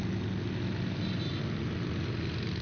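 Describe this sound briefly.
Road traffic.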